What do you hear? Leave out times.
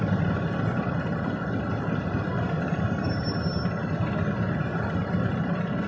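Street traffic.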